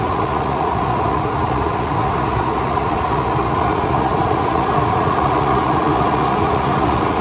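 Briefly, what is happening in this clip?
Steady rush of air over the canopy in the cockpit of a Grob Viking two-seat glider in flight.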